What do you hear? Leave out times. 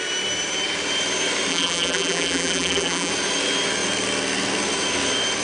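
Electric mixer running steadily, beating eggs into a mix of sugar, brown sugar and oil. Its motor gives a high-pitched whine over a constant rushing hiss.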